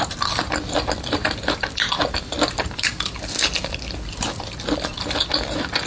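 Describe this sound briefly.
Close-miked biting and chewing of cooked artichoke leaves.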